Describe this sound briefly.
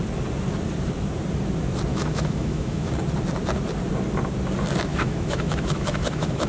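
Barbed felting needle stabbing repeatedly through yellow wool roving into a foam pad, a run of soft, quick scratchy pokes in bursts, over a steady low room hum. The needle is tangling the wool fibres to firm the ball into a pill shape.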